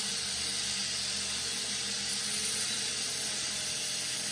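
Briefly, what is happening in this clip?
Angle grinder running steadily.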